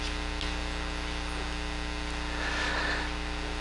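Steady electrical mains hum: a low, even buzz with a ladder of overtones, with a faint click about half a second in.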